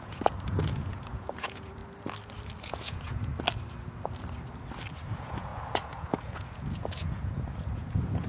Srem, Zurawia Road - pebble pass
a lazy walk on a windy spring afternoon around apartment construction yards . a pebble tangled between the feet so we kicked it a few times on the road and it eventually ended up in a water drain. a pile of bricks caught my attention. grainy sound of bricks being slid against each other. deep in the background Sunday ambience of the town - kids playing serenely, ambulance darting across, motorcycles roaring...
Srem, Poland, 20 April 2014